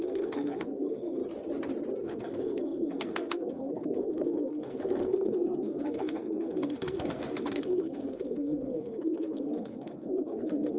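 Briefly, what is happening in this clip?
A flock of domestic high-flyer pigeons cooing steadily, many coos overlapping into a continuous low chorus, with a few short clicks here and there.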